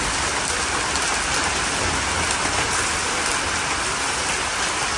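Steady rain: an even hiss with a faint scatter of drop ticks.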